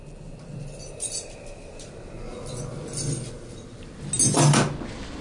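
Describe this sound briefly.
Old metal keys clinking and jangling lightly as they are handled, in scattered small clicks.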